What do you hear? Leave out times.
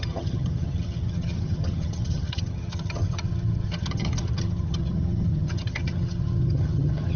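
Small clicks and knocks of a mixer grinder's plastic body parts and motor being handled and fitted together.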